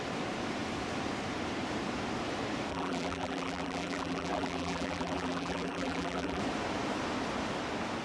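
Steady, even rush of flowing water, fading out near the end.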